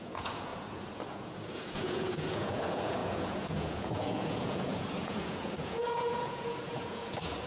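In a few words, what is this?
applause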